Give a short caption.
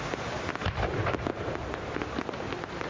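Aerial fireworks going off in a dense, continuous string of bangs and crackles.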